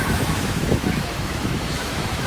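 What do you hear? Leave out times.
Small waves washing onto a pebble beach.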